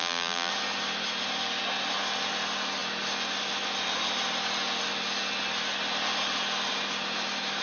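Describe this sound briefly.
Metal lathe cutting aluminium bar stock: the lathe runs steadily with a constant hum while the tool takes a continuous cut, a noisy scraping sound over it.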